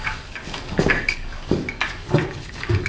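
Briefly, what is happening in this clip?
Irregular light metallic clinks and ticks of a multi-tool working the socket head cap screw that holds a lathe's metal belt cover.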